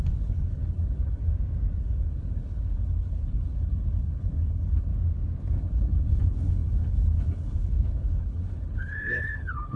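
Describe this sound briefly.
Steady low rumble of road and wind noise from a moving car.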